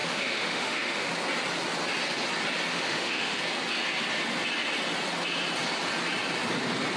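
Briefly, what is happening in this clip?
Steady loud rushing noise of a breathing (plate-type) veneer dryer line at work.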